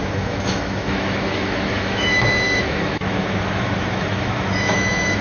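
Body-shop workshop noise: a steady machine hum with three short, sharp sounds, each carrying a brief high beep-like tone, about a second, two and four and a half seconds in.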